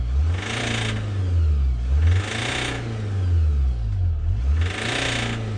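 2009 Honda Accord 2.2 i-DTEC four-cylinder diesel engine revved up and let back down about three times, turning harsh and knocking at each peak. It sounds like a bottom-end bearing knock but is a fuelling fault, which a mechanic traced to the injectors.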